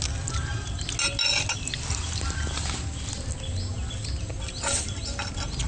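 Eating utensils clinking against a ceramic bowl: a few sharp clinks about one and a half seconds in and another near five seconds.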